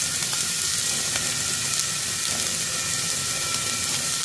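Diced seasoned chicken frying in a frying pan: a steady sizzling hiss with occasional small pops.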